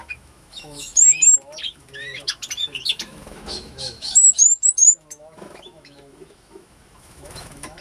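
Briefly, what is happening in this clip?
Small aviary finches chirping and twittering busily in a mixed flock of Gouldian finches, waxbills and canaries.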